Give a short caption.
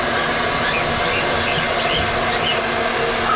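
Pet budgerigar warbling along to a hair dryer, set singing by the dryer's noise.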